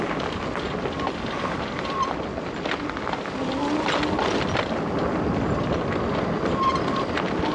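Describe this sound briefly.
Electric bike riding over a rough dirt trail: steady tyre and wind noise on the microphone, with frequent clicks and knocks as the bike rattles over the ground.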